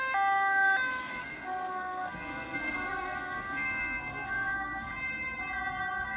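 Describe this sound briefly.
Two-tone siren of a fire-brigade dive-team van, alternating between a high and a low note as it drives past.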